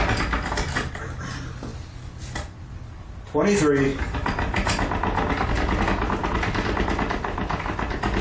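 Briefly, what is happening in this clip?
Ratchet on a bow tillering tree clicking rapidly in two long runs.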